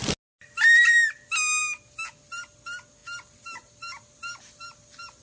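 Water splashing for the first moment, then, about half a second in, a Siberian husky puppy crying: two longer high cries followed by a string of short whimpering yips, about three a second, each dropping in pitch and growing fainter.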